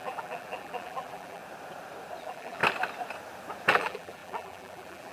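Hens clucking on and off, with two sharp knocks about a second apart, around three and four seconds in, as the wooden coop doors are swung shut and latched.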